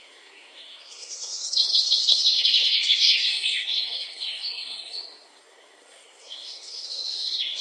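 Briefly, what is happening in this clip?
Birds singing.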